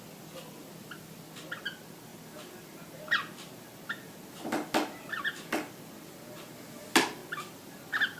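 Female cockatiel making her mating noise: faint, short high chirps every second or so, with a few sharp clicks in between, the loudest a little after seven seconds in.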